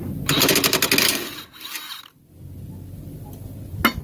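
Cordless impact wrench hammering on a front strut bolt in a fast, even rattle for about a second, then spinning down; one sharp knock near the end.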